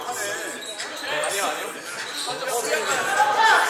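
Indoor pickup basketball game: players calling out to each other while a basketball bounces on the hardwood court, in a large gym hall.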